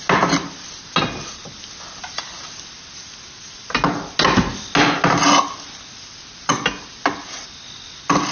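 A stick scraping and knocking against a tractor cab as it prods and drags a dry-grass squirrel nest out from behind a roof light. There are a handful of short, sharp scrapes and knocks, most of them bunched near the middle.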